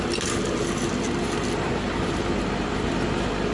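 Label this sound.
background noise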